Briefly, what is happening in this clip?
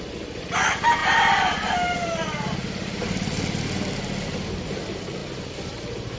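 Steady street-traffic noise of passing vehicles' engines.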